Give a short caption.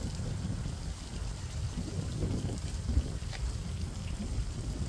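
Water from a fountain's jets splashing into its stone basin, a steady hiss of falling water, with wind rumbling on the microphone.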